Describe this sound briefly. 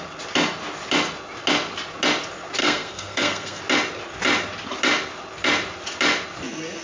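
Steady hammering.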